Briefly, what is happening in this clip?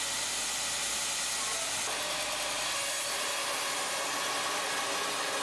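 Large horizontal band sawmill running and its blade cutting steadily through a big oak log, with a dense, continuous sawing noise.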